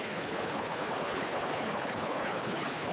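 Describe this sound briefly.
Steady rush of floodwater pouring out of a culvert outflow and churning into a swollen, muddy creek.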